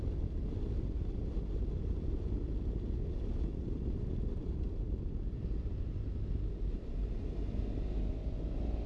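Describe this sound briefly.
BMW F650 GS Twin's parallel-twin engine running under way, with heavy wind rumble on the microphone.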